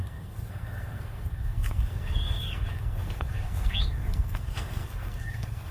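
Wind rumbling on the microphone, with three high whistled calls: one arched call rising and falling, a short upward sweep a second later, and a stronger arched call near the end.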